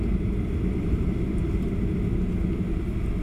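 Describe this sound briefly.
Cabin noise of a Boeing 737-800 taxiing: a steady low rumble from its CFM56-7B engines at low thrust and the wheels rolling on the taxiway.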